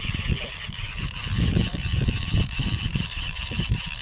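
Fishing boat's engine running steadily, with wind rumbling on the microphone.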